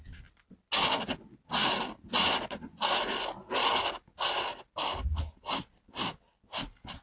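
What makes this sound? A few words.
marker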